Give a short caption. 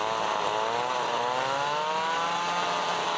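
A two-stroke chainsaw engine drives a portable ore sample mill that is grinding rock. The engine runs at high revs, its pitch climbing and sagging again and again.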